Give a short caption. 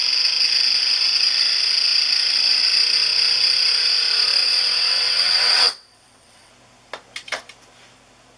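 Euler's disc made of polished tungsten carbide with a brass weight, spinning and rolling on a glass mirror: a loud, steady high-pitched ringing whir.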